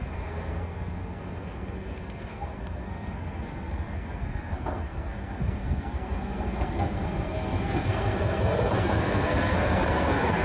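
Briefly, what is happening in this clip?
Koleje Dolnośląskie electric multiple unit running past and slowing into the station.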